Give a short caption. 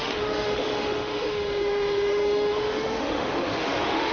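Twin GE F110 turbofans of a Boeing F-15QA fighter jet in display flight, a loud, continuous jet roar.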